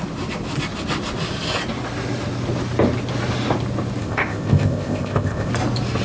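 Knife slicing salami on a wooden cutting board: faint scraping strokes, with a couple of sharper taps of the blade on the board.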